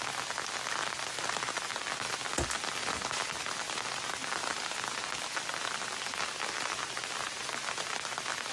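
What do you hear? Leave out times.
Steady rain pattering, with many close drops ticking.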